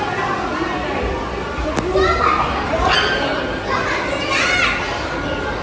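Children playing and talking in a large indoor hall over general crowd chatter, with high-pitched children's calls about two to three seconds in and again near five seconds, and a sharp click at about two seconds.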